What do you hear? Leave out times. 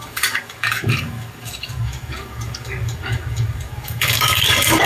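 Eggs being cracked and separated by hand over glass and ceramic bowls: scattered light clicks and taps of eggshell on the bowls.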